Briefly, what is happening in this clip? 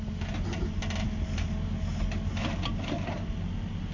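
Hidromek 102B backhoe loader's diesel engine running steadily under digging load while the backhoe cuts a trench, with frequent knocks and scrapes of the bucket in the soil.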